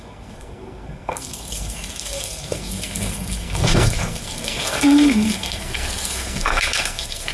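Dried fish (daing) sizzling in hot oil in a frying pan: the hiss starts about a second in as the fish goes in, and keeps on steadily, with a few knocks along the way.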